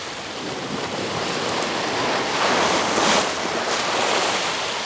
Soundscapes > Nature
Ocean Pier - Churning, Sloshing Waves, Salt Spray
Waves breaking against a concrete pier. Recorded with a Zoom H2n in 4 channel surround mode
beach, breaking, breaking-waves, coast, coastal, crashing, lapping, ocean, pier, relaxing, sea, sea-shore, seashore, seaside, shore, splash, splashing, spray, surf, tide, water, wave, waves